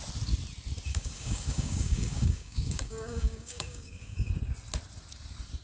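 A flying insect buzzing briefly near the microphone a little past halfway, over a low rumble and several sharp clicks.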